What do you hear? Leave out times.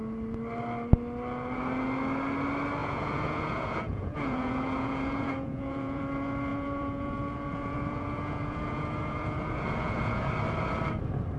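Porsche 981 Boxster S flat-six engine heard from inside the cabin, pulling hard in third gear with its pitch rising.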